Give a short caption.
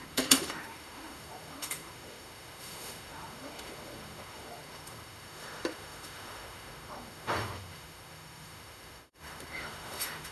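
Scattered knocks and clinks of kitchenware: a plastic strainer and utensils tapping against a metal stockpot as fermented fish paste is strained into the broth and fish and shrimp are added. Faint voices in the background.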